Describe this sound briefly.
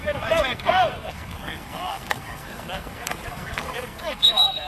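Sideline spectators yelling and cheering over one another while a play runs, with a few sharp knocks.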